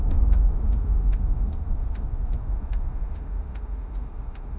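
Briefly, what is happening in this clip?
A car's turn-signal indicator ticking at a steady even pace inside the cabin, over low engine and road rumble.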